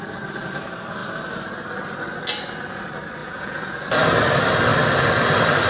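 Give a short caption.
Propane torch fed from a gas cylinder.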